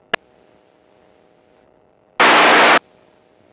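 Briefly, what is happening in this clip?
Aircraft radio heard through the headset intercom.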